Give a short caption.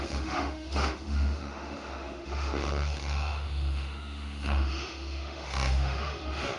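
700-size radio-controlled helicopter flying aerobatics, its rotor and motor noise swelling and fading again and again as it manoeuvres.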